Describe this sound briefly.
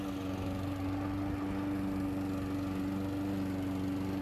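PLOW PH-GC530 self-propelled lawn mower's Yamaha vertical-shaft engine running at a steady, unchanging speed while mowing grass.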